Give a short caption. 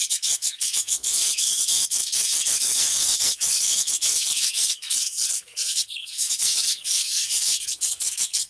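A flock of budgerigars chattering and chirping, a dense high-pitched twitter with many quick overlapping notes.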